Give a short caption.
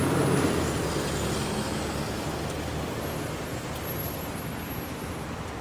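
Motorcycle taxi engine running with road and traffic noise, heard from the pillion seat on the moving bike. There is a steady low rumble and hiss.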